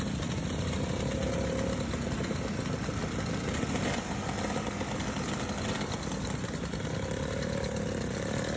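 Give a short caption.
Several vintage motorcycle engines running together, idling and revving.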